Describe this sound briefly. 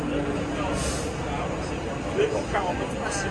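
Steady rumble of a Budd R32 subway car heard from inside the car.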